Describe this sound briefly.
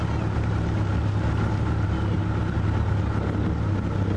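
Small motorboat's engine running steadily under way, a constant low drone with a steady hiss over it.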